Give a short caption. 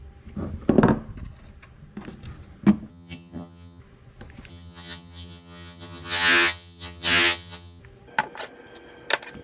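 Hand tools and steel engine parts clinking and knocking during engine teardown.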